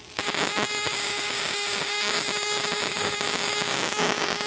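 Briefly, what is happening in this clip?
Homemade buzz coil, a canister ignition coil switched by a self-interrupting five-pin automotive relay, buzzing steadily while its spark plug arcs continuously to a metal bar.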